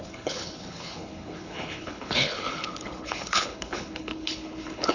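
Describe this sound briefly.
A plastic water bottle handled near the face: scattered crinkles and clicks of thin plastic.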